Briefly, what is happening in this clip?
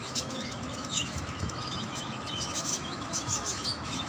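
A flock of caged budgerigars chattering, with many short, high chirps over a steady background hum.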